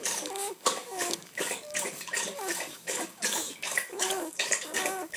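A litter of newborn Doberman pinscher puppies squeaking and whimpering, many short high calls overlapping several times a second, mixed with wet smacking and rustling as they squirm together.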